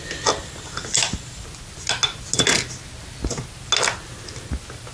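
Light, scattered clicks and taps of a screwdriver and small screws against metal parts, about half a dozen, the loudest about a second in and a quick cluster just past halfway.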